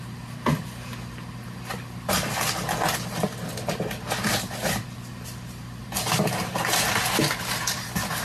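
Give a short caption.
Packaging being handled.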